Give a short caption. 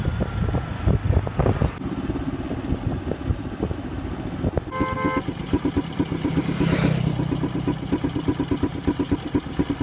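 Honda Twister 110cc single-cylinder four-stroke running on the road with its air filter removed, which gives it a louder, racier intake note.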